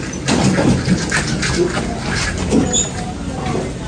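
Indistinct, far-off voices of people and children, short fragments of chatter, over a steady low hum.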